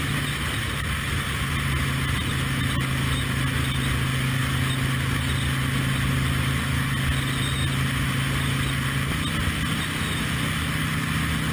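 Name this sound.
motorcycle engine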